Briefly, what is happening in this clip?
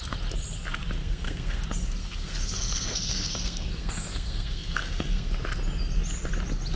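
Woodland ambience: songbirds calling now and then, over a steady low rumble.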